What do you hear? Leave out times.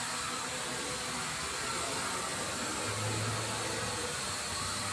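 Small foldable quadcopter drone whirring steadily as its propellers keep it flying low.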